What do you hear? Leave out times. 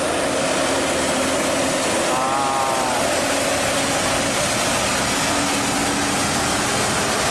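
Heavy diesel trucks passing close on a winding road, engines running under load with steady tyre and road noise, including a red Isuzu Giga FVM 240 cargo truck working through a sharp bend.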